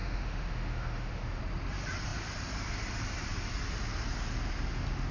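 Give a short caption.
Hino RN285 diesel bus engine running steadily.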